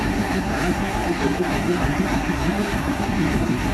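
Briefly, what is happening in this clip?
Diesel locomotive engine idling at close range: a steady low rumble with a held hum.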